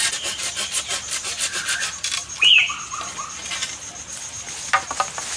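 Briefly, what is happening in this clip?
Hand saw cutting through wooden poles in rapid back-and-forth strokes.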